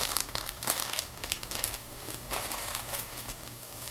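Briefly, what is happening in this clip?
Clear plastic bags crinkling and rustling in irregular bursts as they are handled and lifted out of a shipping box.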